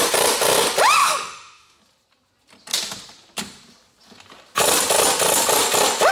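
Cordless impact wrench hammering in rapid bursts as it breaks loose the 14 mm cylinder head bolts on a Honda TRX300 engine. There is a long burst at the start, two short blips, a longer burst a little past the middle and a short one near the end. The motor's whine slides in pitch as each burst ends.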